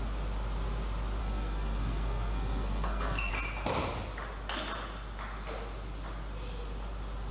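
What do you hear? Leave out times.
Celluloid-style table tennis ball clicking and pinging off the table and rackets in a few short rallies, each hit a sharp click, some with a brief high ring. A steady low hum runs underneath throughout and is the loudest thing.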